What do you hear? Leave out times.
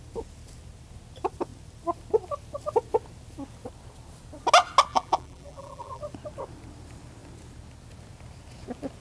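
Backyard chickens clucking in scattered short calls and quick runs of notes, including the rooster's food call to the hens.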